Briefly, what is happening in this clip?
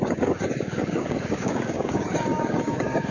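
Motorcycle engine running steadily while riding, mixed with a dense, even rumble of wind noise on the microphone.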